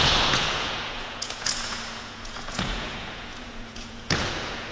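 A jump rope and sneakers on a wooden sports-hall floor: about four sharp taps at uneven intervals as the rope slaps the floor and feet land during a leg-wrap rope trick, over a faint hiss.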